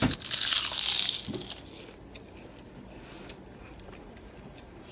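A crisp, fully dried dehydrated kale chip being bitten and crunched between the teeth. A burst of crunching lasts about a second and a half, then gives way to faint chewing.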